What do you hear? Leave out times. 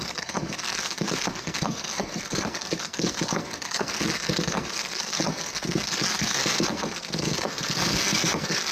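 Fireworks going off in rapid succession: a dense, unbroken stream of pops, bangs and crackling bursts as shells and comets fire and break overhead.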